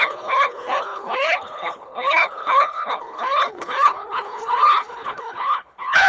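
A flock of brown laying hens clucking and calling at a feeder: many short, rising calls overlapping, several a second. Just before the end a single long, steady call begins.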